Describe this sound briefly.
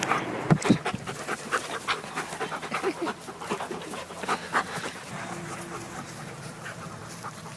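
Dogs panting as they play-wrestle.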